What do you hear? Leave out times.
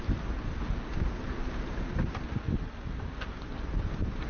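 Strong wind of about 30 knots and breaking waves around a 36-foot sailboat in a rough sea, heard from just inside the cabin. It is a steady low rush with irregular surges.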